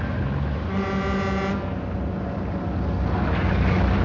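Heavy truck engine running with a steady low rumble, and a horn sounding for under a second about a second in.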